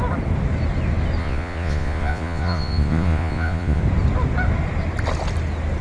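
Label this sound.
bird calls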